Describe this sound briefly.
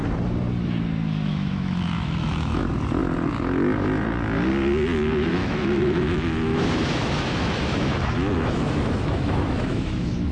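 Yamaha YZ250F four-stroke single-cylinder motocross bike engine at full race pace, revving up and dropping back again and again as the rider throttles, shifts and rolls off for jumps and corners, with wind rushing over the microphone.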